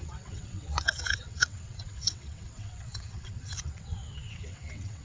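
A macaque biting and chewing fruit: scattered soft clicks and crunches, a few close together about half a second in, over a faint low rumble.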